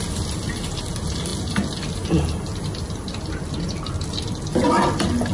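Corn kernels sizzling and crackling in hot oil in a frying pan as a slotted metal spoon scoops them out, with a louder clatter of the spoon about four and a half seconds in.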